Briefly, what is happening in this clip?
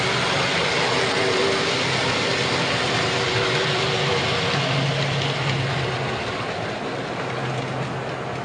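Model railway trains running on the layout: a steady whirr and rumble of motors and wheels on the track, with small clicks of wheels over rail joints.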